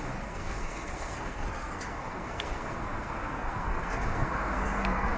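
Street ambience heard from a moving bicycle: a steady rush of road and traffic noise with a few light clicks and knocks.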